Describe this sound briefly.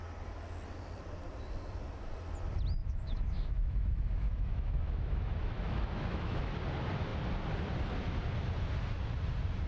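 Boeing 787-8 airliner's Rolls-Royce Trent 1000 engines on the landing rollout just after touchdown.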